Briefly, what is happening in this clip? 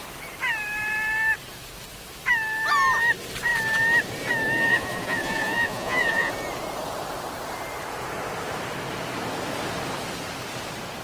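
Sea surf washing in and swelling in waves, with birds calling over it.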